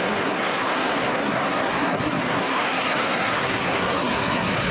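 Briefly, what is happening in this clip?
Hovertravel 'Island Flyer' hovercraft running past: a steady engine-and-fan hum under a rush of air and spray, with wind buffeting the microphone.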